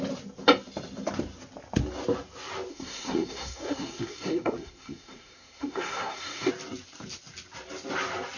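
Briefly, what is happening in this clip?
Wood rubbing and knocking from handwork, irregular and busy.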